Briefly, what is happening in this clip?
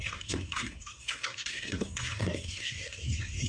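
Small sea waves lapping and sloshing among shoreline rocks, an uneven hiss broken by many short knocks and low rumbling surges.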